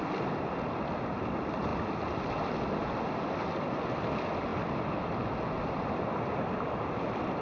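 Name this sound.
river rapid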